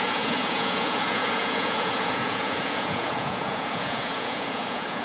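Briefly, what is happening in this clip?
Helium gas venting from the roof quench pipe of a 1.5 tesla MRI magnet during a scheduled quench.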